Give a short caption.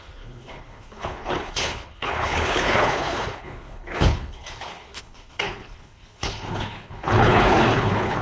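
Antique wooden double-hung window sash being handled and freed from its sash cords.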